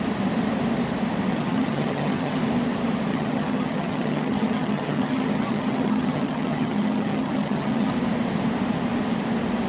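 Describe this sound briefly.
Donghae Line commuter electric train standing at the platform with its doors open, giving a steady low hum from its running equipment.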